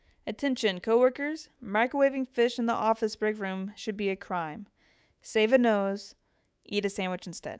Speech > Solo speech
Funny PSA – Don't Microwave Fish at Work
A hilarious PSA aimed at office etiquette — perfect for skits, comedy videos, or workplace jokes. Script: "Attention, coworkers: microwaving fish in the office breakroom should be a crime. Save a nose — eat a sandwich instead."
ComedyVoice, NoFishInMicrowave, OfficeLife, MicrowaveDisaster, PublicService, FunnyPSA, BreakroomRules